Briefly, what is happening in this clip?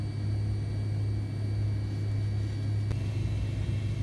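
Steady jet-engine drone inside the cabin of a McDonnell Douglas MD-88 taxiing, heard from a rear seat close to its tail-mounted Pratt & Whitney JT8D engines. The drone is a constant low hum.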